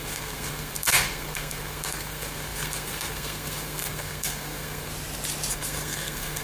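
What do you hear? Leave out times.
A small cutter scratching and clicking along the edge of a new vinyl album sleeve as it is opened. Scattered sharp scratches.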